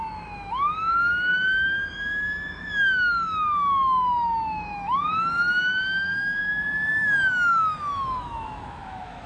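Emergency vehicle siren sounding a slow wail. It rises about a second in and again about five seconds in, each time climbing quickly and then more gradually to its peak before sweeping steadily back down. It grows fainter over the last two seconds.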